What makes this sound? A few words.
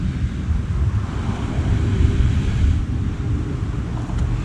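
tinder blowing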